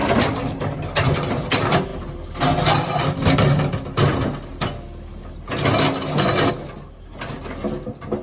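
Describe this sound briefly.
Kobelko excavator bucket digging into and moving a pile of demolished brick rubble: bricks clattering and knocking against each other and the steel bucket in irregular bursts, over the machine's steady engine hum.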